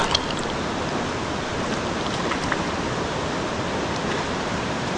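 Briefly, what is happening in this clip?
Steady rush of a flowing trout stream, with a few short splashes at the water's surface.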